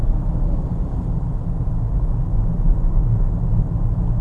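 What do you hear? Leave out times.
A car being driven: a steady low rumble of road and engine noise.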